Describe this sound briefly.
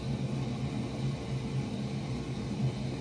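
A steady mechanical hum, like a fan or motor running, with a strong low drone.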